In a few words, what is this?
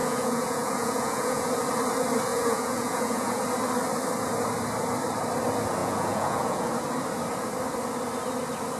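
honey bees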